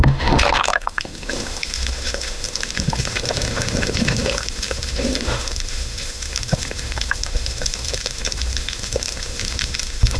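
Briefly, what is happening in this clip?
Muffled sloshing and bubbling of water around an underwater camera as a snorkeler swims near the surface, with several irregular louder splashes and knocks.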